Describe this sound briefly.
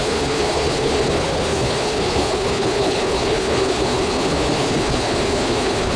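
A cheap drone's electric motors and propellers whining loudly and steadily, picked up by the drone's own camera, the pitch wavering slightly as it flies.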